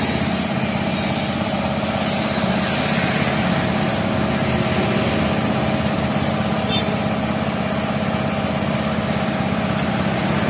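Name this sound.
traffic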